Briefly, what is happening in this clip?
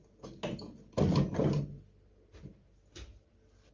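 Aluminium pressure cooker being opened by hand: metal clunks and rattles from its weight valve, lid and locking bar.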